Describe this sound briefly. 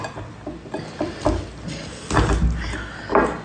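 Spiky husk of a frozen durian cracking and splitting as it is pried apart by hand: a string of sharp cracks and knocks.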